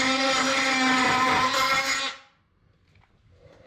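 Cordless oscillating multi-tool running steadily while cutting a sheet-steel engine windage tray: a steady tone over a high hiss. It is switched off about two seconds in and dies away, leaving only a few faint knocks.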